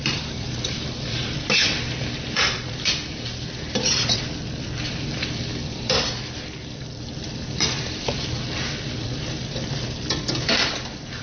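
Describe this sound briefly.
A metal spoon stirring thick chicken curry in a stainless steel pot.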